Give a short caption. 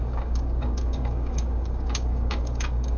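Whisk stirring a thick cheese sauce in a saucepan, with light, irregular ticks as the whisk knocks the sides of the pan, over a steady low hum.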